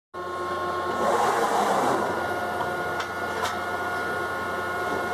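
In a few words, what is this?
hydraulic press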